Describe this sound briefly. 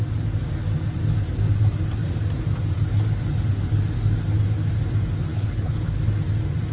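A steady low hum of a running motor, even in level throughout.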